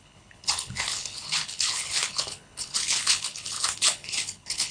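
Foil wrapper of a Kinder Surprise chocolate egg being peeled off by hand, crinkling and tearing in short, irregular crackles.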